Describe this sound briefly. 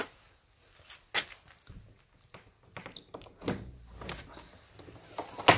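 Side door of an enclosed car trailer being unlatched by its recessed ring handle and swung open: a series of separate clicks and knocks.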